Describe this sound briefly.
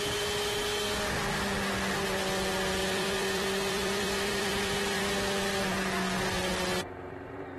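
Yamaha FZR1000 inline-four motorcycle engine. After a stretch of faint low hum with a few bird chirps, the engine and wind rush jump in very loud at steady cruising speed, heard from close beside the rear wheel.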